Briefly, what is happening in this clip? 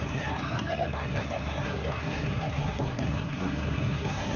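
A vehicle engine running steadily under the voices of people shouting and talking.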